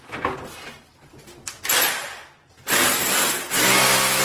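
A few short bursts of hiss, then an air compressor motor starts up about three and a half seconds in and runs with a steady hum, supplying the pneumatic nail gun.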